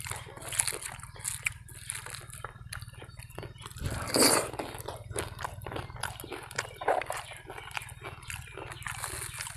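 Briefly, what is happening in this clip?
Close-miked eating by hand: wet chewing and mouth smacks, with fingers squishing and mixing soft food such as poori, idli and vada masala on a plate, in a run of short clicks and smacks with louder bites now and then.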